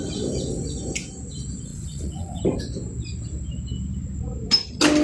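Sawmill machinery in a lull: a low hum with a thin steady high whine, faint chirps and a few light knocks. About five seconds in, a large machine motor comes on abruptly with a loud steady hum.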